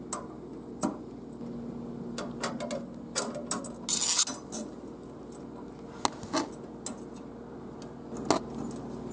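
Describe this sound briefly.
Metal chandelier parts clicking and clinking as the curved chrome arms are handled and fastened with small ball-headed screws.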